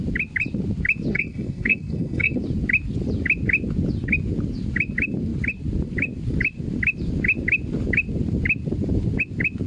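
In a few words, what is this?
bulbul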